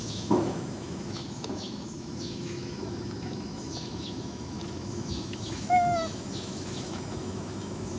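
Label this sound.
monkey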